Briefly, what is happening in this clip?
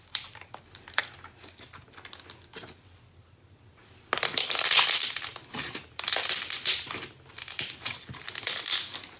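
Thick, creamy slime squeezed and pressed between two hands, crackling and popping as air pockets burst.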